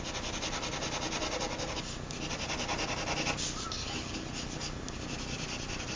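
Pencil scratching on drawing paper: a continuous run of shading strokes, over a faint steady low hum.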